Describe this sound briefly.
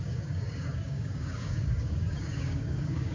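Boeing 737-800's CFM56 jet engines heard from the ground on final approach: a steady low rumble that grows slightly louder as the airliner nears.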